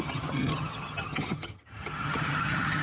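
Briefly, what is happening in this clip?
Irregular clicks and light knocks of a mini socket wrench and hands working on the plastic heater box, turning out a screw on the blend-door actuator motor.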